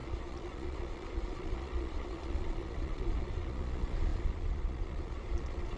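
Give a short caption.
Riding sound of an early-90s Bianchi Alante mountain bike on a road: steady tyre and road noise with a constant hum, and low wind rumble on a chest-mounted camera's microphone.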